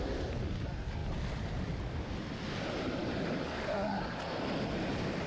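Ocean surf washing in over the shallows and swirling around the legs, with heavy wind rumble on the microphone.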